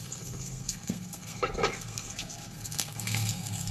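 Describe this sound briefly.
Oil sizzling on a hot iron tawa around a frying omelette.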